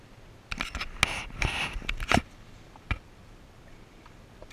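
A pickerel splashing and thrashing at the water's surface as it is lowered in by hand and released: a quick run of splashes and knocks about a second in, then one more knock.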